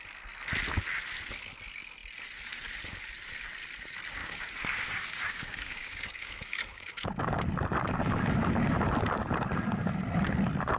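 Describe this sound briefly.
Mountain bike riding over a dirt trail: tyres crunching on loose dirt with the chain and frame rattling.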